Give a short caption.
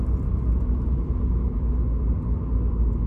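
Mazda Roadster (MX-5) driving, heard inside the cabin: a steady low engine and road rumble.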